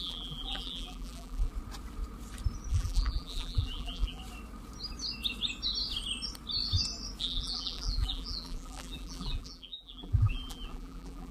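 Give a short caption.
Small birds chirping and twittering on and off, short high calls in quick runs.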